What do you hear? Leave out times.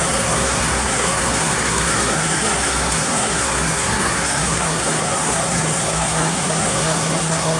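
Mitsubishi Lancer Evolution VII's 4G63 turbocharged two-litre inline-four idling steadily, an even hum with no revving.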